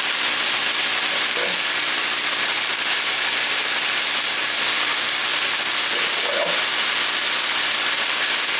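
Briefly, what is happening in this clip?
Chicken pieces sizzling steadily in a large nonstick skillet, a constant frying hiss.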